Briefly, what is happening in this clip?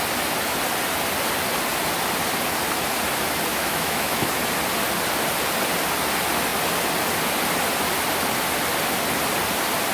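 Heavy rain pouring onto standing floodwater: a dense, steady hiss of drops striking the water surface.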